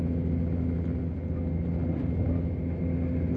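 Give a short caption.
Interior sound of a Class 168 diesel multiple unit running at about 100 mph: a steady rumble of wheels on track under the drone of its underfloor diesel engine.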